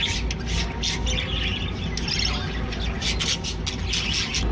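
Budgerigars chattering, a quick irregular run of short high chirps and squawks.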